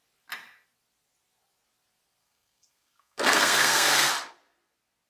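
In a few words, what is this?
mixer grinder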